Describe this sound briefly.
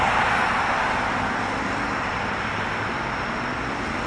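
Road traffic on a city street, with cars passing one after another, each swelling up and fading away.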